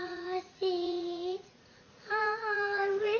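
A young boy singing unaccompanied: three long held notes of about a second each, the last a little higher and wavering at its end.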